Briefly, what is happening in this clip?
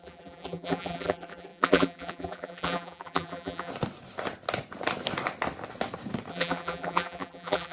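Paper padded mailer with a bubble-wrap lining being torn open and handled: dense, irregular crinkling and crackling of paper and plastic bubble wrap, with a few sharper tearing rips.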